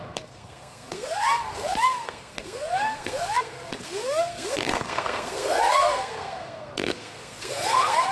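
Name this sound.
firework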